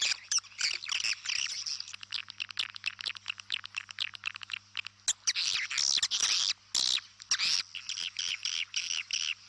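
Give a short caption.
A flock of swiftlets twittering in dense, overlapping chirping calls, the flock-calling sound used to lure swiftlets to nest houses.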